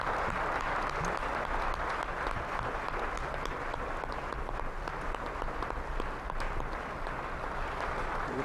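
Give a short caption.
An audience applauding.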